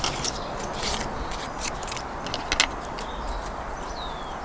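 Paper and a strip of double-sided tape being handled and cut with small scissors: a string of irregular short crackles and clicks. A bird chirps briefly about three and a half seconds in.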